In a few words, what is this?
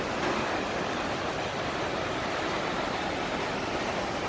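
rushing water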